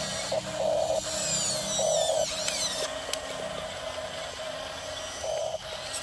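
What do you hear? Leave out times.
RC model bulldozer's small electric track motors and gearboxes whirring in short spurts over a steady whine as it works a gravel pile, the pitch rising and falling as it speeds up and slows.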